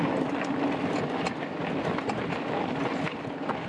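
Mountain bike riding over a rough dirt trail: a steady rushing noise of tyres and air, with frequent sharp clicks and rattles from the bike jolting over the ground.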